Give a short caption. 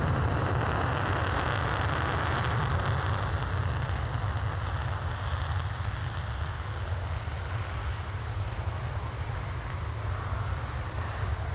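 F-16CM fighter jet engine running with a steady whine.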